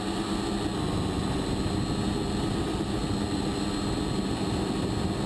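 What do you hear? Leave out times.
Hexacopter's electric motors and propellers whirring in flight, heard from its onboard camera: a steady multi-tone whine that wavers slightly in pitch.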